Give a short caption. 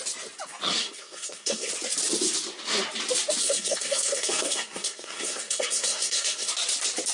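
A French bulldog puppy and an Old English sheepdog playing: scuffling, claws clicking on a tile floor, and short dog vocalisations in uneven bursts.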